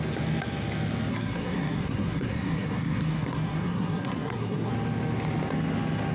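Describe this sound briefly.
Pickleball paddles hitting the ball in a net dink rally.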